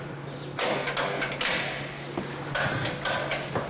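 A heavy iron-grilled apartment entrance door being unlatched and pushed open: sharp metallic clicks and clanks in two clusters, about a second in and again near three seconds.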